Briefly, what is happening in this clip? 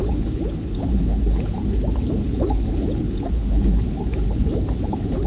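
Water bubbling and gurgling steadily: a dense, low, unbroken patter of small bubbles.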